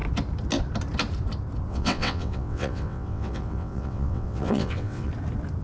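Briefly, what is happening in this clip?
Scattered light clicks and knocks of hands working plastic parts in a car's engine bay while refitting an electrical connector.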